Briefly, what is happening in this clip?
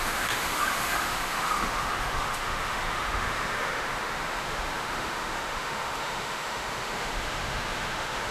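Outdoor air and a fat-tire e-bike riding away across grass, heard from a distance as an even, faint hiss.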